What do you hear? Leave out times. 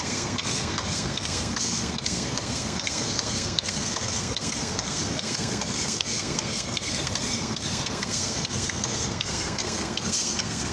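Steady running noise of an automatic paint spraying and drying line: an even hiss over a low hum, with faint scattered ticks.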